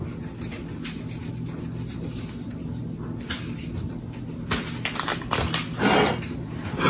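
Low steady room hum, then from about two-thirds of the way in a few faint rustles and small clicks as a paper seasoning packet is handled while powder is sprinkled over vegetables in a stainless stockpot.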